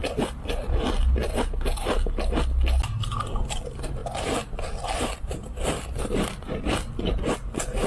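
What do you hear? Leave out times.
Ice being bitten and chewed close to the microphone: a dense, loud run of crisp crunches and crackles.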